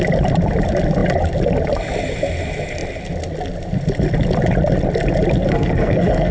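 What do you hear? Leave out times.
A scuba diver breathing through a regulator underwater.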